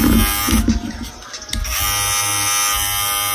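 Babyliss rose gold cordless hair clipper running with a steady electric buzz. It is switched off about half a second in, back on a second later, and cut off again at the end.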